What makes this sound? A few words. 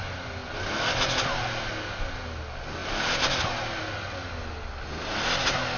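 car engine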